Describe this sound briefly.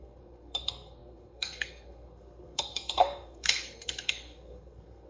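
A metal spoon clinking and scraping against a container and a glass jar as yogurt is spooned in.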